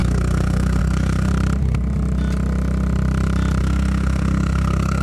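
Yamaha SR400's single-cylinder engine running through a Goods tapered-cone slip-on muffler, a loud steady exhaust note with a brief break in the sound about two seconds in.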